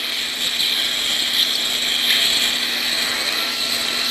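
High-speed otologic surgical drill with a diamond burr, running steadily as it grinds through mastoid bone.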